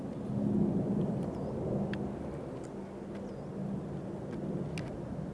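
Low, steady rumble of a Boeing 737-800's twin CFM56-7B turbofans at cruise, heard from the ground far below the aircraft, swelling slightly about half a second in.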